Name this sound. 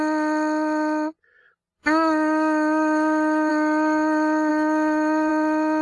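trumpet mouthpiece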